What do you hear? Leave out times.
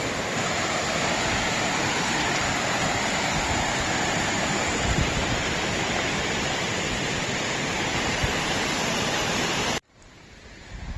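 Creek water rushing steadily over rocks and around a stranded pickup's wheel.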